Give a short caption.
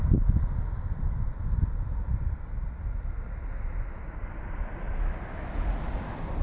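Wind rumbling on the microphone, with road traffic passing.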